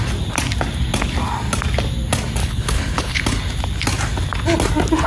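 Sepak takraw ball being kicked up repeatedly with the foot, a sharp tap about twice a second at an uneven pace, over a steady low rumble.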